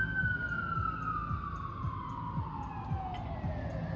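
Emergency vehicle siren wailing: one long, slow fall in pitch, then starting to rise again near the end, over a low traffic rumble.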